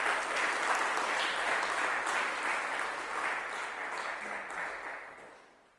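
Audience applauding, dense clapping that dies away near the end.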